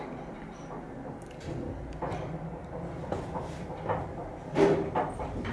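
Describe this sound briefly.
Antique Otis traction elevator car in motion: a low steady hum with scattered clicks and rattles from the cab and its door.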